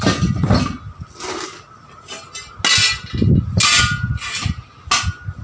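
A series of sharp metal clanks and knocks from steel tyre-fitting tools and a truck wheel rim, about seven in all and unevenly spaced, the loudest two about two and a half and three and a half seconds in.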